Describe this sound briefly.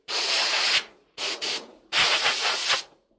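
Compressed air from an air compressor's blow gun, fired as a series of hissing blasts to blow dirt and grime off dryer parts.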